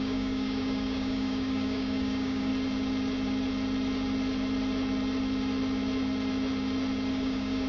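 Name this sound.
amplifier drone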